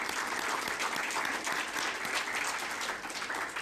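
A small audience applauding, many hands clapping together, thinning and tapering off near the end.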